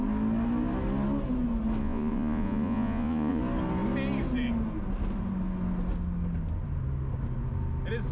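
Honda S2000's two-litre four-cylinder engine, heard from inside the cabin. Its pitch climbs and dips a couple of times in the first half as the car pulls through the gears, then falls steadily as it eases off, settling to a steady drone near the end.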